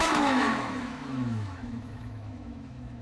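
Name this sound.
car engine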